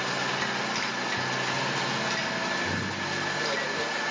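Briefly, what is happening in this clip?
Raw green coffee beans pouring from a sack into a large metal roasting pan: a steady rushing hiss of beans pattering onto metal and onto each other.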